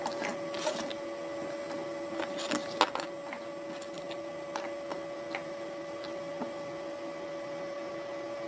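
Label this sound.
kitchen handling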